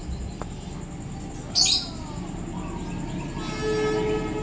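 A train horn sounding once in the distance, a short steady note about three and a half seconds in, over a steady low rumble. A brief shrill high-pitched sound about one and a half seconds in is the loudest moment.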